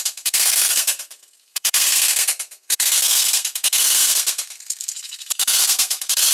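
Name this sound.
BB gun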